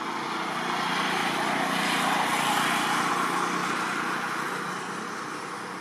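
A vehicle passing by: a broad rush of noise that swells over a couple of seconds, peaks midway and fades away.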